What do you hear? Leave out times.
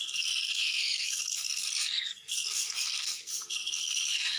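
Budgerigar chicks calling almost without pause: a stream of raspy, high chirring calls, one after another, many dropping in pitch.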